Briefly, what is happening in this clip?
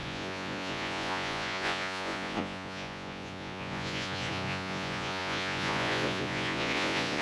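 Ford Bronco driving slowly on a muddy trail: engine running at low revs under the swelling noise of tyres churning through mud and puddles, with wind buffeting the microphone.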